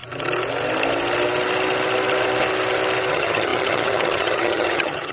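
Old cine film projector running: a click, then the motor hum rising to speed under a steady rattle of film through the gate, a sharp click about four and a half seconds in, and the sound dying away near the end.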